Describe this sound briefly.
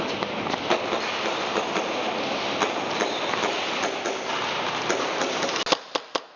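Airsoft gunfire.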